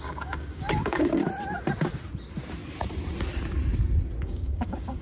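Hens giving soft, pitched calls with short glides about half a second in, followed by a few sharp knocks around one and a half and two and a half seconds in, then small ticks as they peck at feed on the ground.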